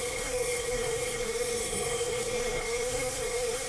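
Electric potter's wheel running steadily while a clay cylinder is thrown: a constant hum with a steady whining tone.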